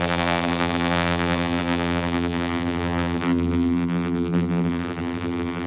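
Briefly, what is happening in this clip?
Street traffic going by: cars and taxis passing with a rushing swell of tyre and engine noise.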